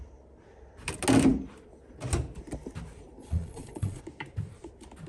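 Handling knocks and footsteps: a loud knock about a second in, another just after two seconds, then lighter knocks and low footfall thuds.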